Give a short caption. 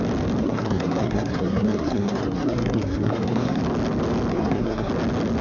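Boeing 777 jet engines at takeoff power, heard from inside the cabin.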